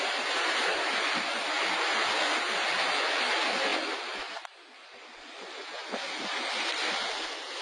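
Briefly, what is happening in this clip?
Muddy floodwater rushing down a street in a flash flood: a loud, continuous rush of turbulent water.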